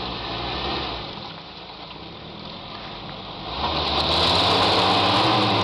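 Off-road 4x4's engine pulling under load up a muddy, rutted track. The revs ease off, then rise loudly about four seconds in and hold.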